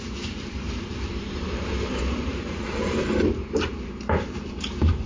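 Low steady room hum with a few short, sharp knocks and taps in the second half, the loudest a little after three and a half seconds in, from handling food and dishes at a table.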